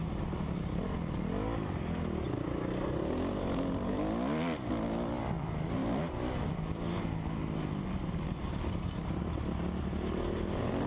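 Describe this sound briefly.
Dirt bike engine revving hard, its pitch repeatedly climbing and falling as the throttle is opened and shut and gears change, heard from the rider's helmet.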